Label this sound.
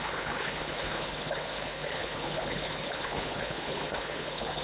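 lion drinking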